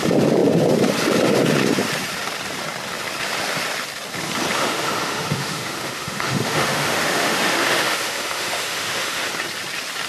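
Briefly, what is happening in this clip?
Skis sliding over packed snow with a steady hiss, while wind buffets the microphone in four louder gusts.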